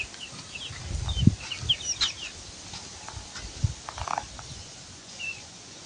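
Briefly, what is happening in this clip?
Birds chirping faintly, many short calls and little pitch glides.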